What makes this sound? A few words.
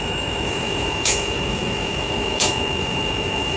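clicks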